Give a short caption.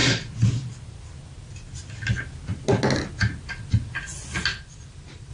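Hard plastic parts of a MicroJig GRR-RIPPER push block clicking and knocking as they are fitted together by hand.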